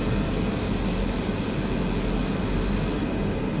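50 W JPT MOPA fiber laser marking a polished steel dog tag on a light cleaning pass: a steady hiss that stops just before the end as the pass finishes.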